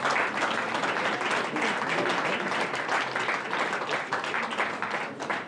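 Audience applauding with dense clapping that starts abruptly and tails off near the end.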